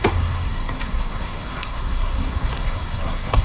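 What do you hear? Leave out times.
A person chewing a bite of sushi roll close to the microphone, with a few sharp mouth or eating clicks.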